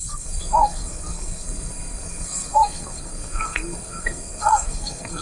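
Outdoor natural ambience: a bird giving short arched chirping notes every one to two seconds, over a steady high insect buzz and a low background rumble.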